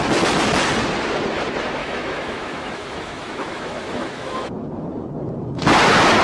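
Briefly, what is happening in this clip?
Thunderstorm: thunder rumbling over rain.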